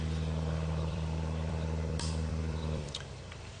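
A steady engine hum that drops slightly in pitch about a quarter second in and stops about three seconds in. A single sharp click comes about two seconds in, with a fainter one shortly after the hum stops.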